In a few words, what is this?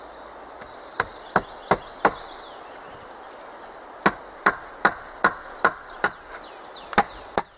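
wood striking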